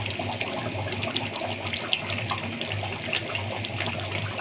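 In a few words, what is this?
simmering curry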